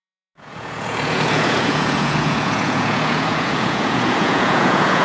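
Steady hum of distant road traffic, fading in after a moment of silence.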